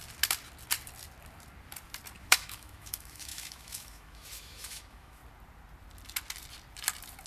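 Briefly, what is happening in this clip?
Toy gun clicking and snapping as it is handled and fired: about a dozen sharp, irregular clicks.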